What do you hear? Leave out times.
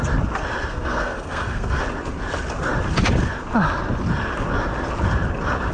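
Downhill mountain bike descending a rough trail: a continuous rattle of tyres and frame over dirt and rocks, with many small knocks.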